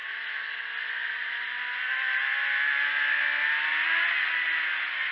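Wind rushing over an onboard camera on a sport motorcycle at track speed, with the bike's engine note underneath climbing steadily in pitch as it accelerates. The note eases off a little before the end.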